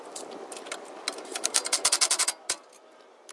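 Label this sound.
hand tools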